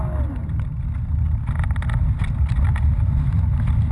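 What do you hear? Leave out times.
Mountain bike riding a loose gravel and dirt trail, heard from the bike's own camera: a steady rush of wind on the microphone and tyre noise.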